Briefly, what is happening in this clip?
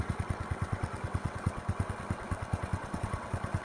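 A vehicle engine idling steadily, with a fast, even run of low pulses, and a thin high whine that breaks off and returns several times.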